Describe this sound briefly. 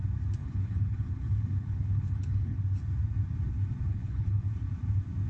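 Steady low machine hum, with a few light metallic clicks and taps as a screwdriver works the screws of a furnace's high-limit switch.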